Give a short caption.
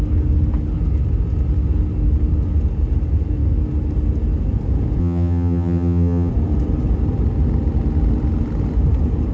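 Airbus A320's jet engines at takeoff thrust, heard from inside the cabin.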